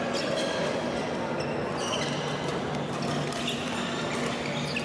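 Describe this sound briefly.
Echoing badminton-hall din: repeated sharp racket strikes on shuttlecocks and shoe squeaks from several courts at once, over a background of many voices and a steady low hum.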